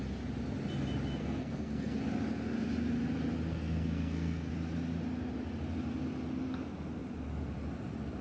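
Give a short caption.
Heavy truck's diesel engine running through the whole stretch.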